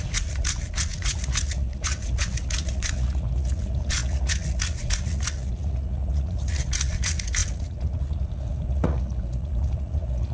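Salt being added by hand to a steel pot of simmering stew: three runs of quick, crisp clicks and crackles, the last ending a little under eight seconds in. A steady low rumble sits under them, and a single knock falls about nine seconds in.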